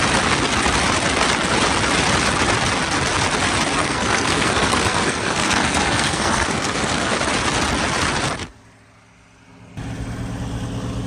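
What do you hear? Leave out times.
A twin-turbo Ford Mustang and a BMW M3 Competition racing side by side at freeway speed, their engines under heavy wind and road noise from a car keeping pace. The sound swells a couple of times early.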